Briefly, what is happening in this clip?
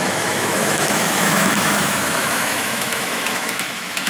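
Model railway diesel railcar running past on the layout track.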